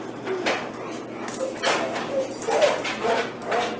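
Steel links of a Herm Sprenger prong collar clicking and clinking together in the hands as a link is taken out to shorten it. A dog whimpers faintly a few times in the second half.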